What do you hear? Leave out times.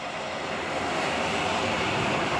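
A train passes out of sight.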